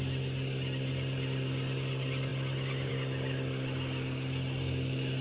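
A spinning reel winding in line on a feeder rod as a hooked fish is brought in, pausing briefly near the end. Over it runs a louder, steady engine drone at one constant pitch.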